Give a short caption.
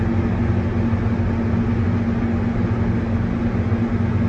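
Wall-mounted exhaust fan running steadily: a constant motor hum under the even rush of moving air.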